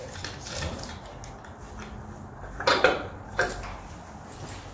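A few light metallic clinks and knocks as strap and hook hardware is handled by hand at the base of the tent, the loudest about three seconds in.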